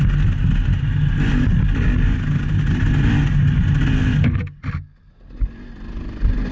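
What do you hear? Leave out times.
Vehicle engine running and revving continuously under way.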